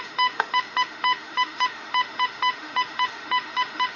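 Super Jopix 2000 CB radio's receiver reproducing an injected test tone as a beeping tone of about 1 kHz, roughly four to five short beeps a second over faint hiss, while the signal level is turned down for a sensitivity test. A sharp click sounds near the end.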